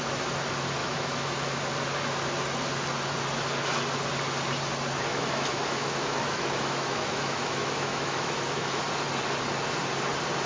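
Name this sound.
wooden skewers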